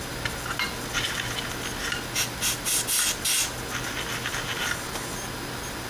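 Small handling sounds of tools and multimeter test leads being set down on a towel-covered bench: a sharp click about half a second in, a few brief rubbing swishes near the middle, then light ticks.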